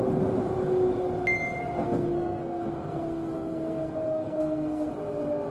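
Hankyu electric train slowing into a station: the motors' whine falls slowly in pitch as the train brakes, over steady running noise, with one short high beep about one and a half seconds in.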